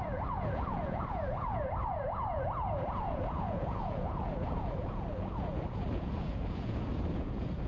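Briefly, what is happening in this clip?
Steady tyre and wind rumble from a car driving at speed on an expressway.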